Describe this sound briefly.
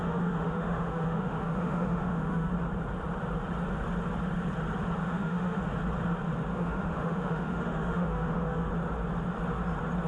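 Steady rushing wind noise on a bicycle-mounted camera's microphone at racing speed, about 25 mph, mixed with the bike's tyre and road noise.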